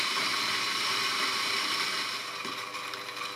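A Eureka Mignon Specialita flat-burr espresso grinder running steadily as it grinds a dose of coffee beans. About two and a half seconds in it gets a little quieter as the beans run out and the grinder runs on empty.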